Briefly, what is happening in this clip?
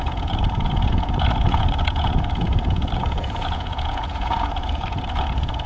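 Space Scooter rolling along pavement: a steady rumble from its wheels with wind on the microphone and scattered small clicks and rattles.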